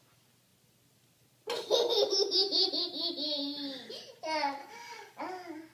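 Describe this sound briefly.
A toddler laughing.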